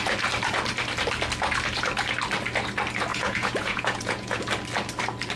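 Homemade salad dressing sloshing in a plastic salad-shaker cup with a dressing insert and snap-on lid, shaken hard by hand: a quick, even run of knocks and splashes, several a second.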